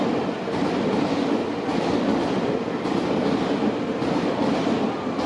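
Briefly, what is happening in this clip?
Mizuma Railway electric train running slowly on the track as it pulls in toward the platform, a steady running noise of wheels on rails.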